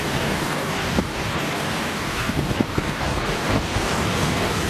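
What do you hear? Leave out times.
Heavy rain pouring steadily in a severe thunderstorm, with thunder rumbling now and then.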